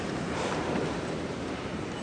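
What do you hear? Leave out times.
A wash of rustling and shuffling as people sit down in wooden seats.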